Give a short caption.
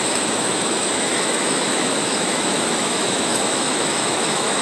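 Insect chorus: a continuous high trill over a steady background hiss.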